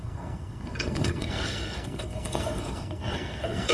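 A few light clicks and knocks of metal parts being handled at a leaf vacuum's impeller housing as a shredder blade assembly is fitted, with one sharper click near the end.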